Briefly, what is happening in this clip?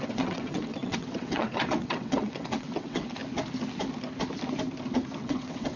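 1902 Fowler steam traction engine running at walking pace.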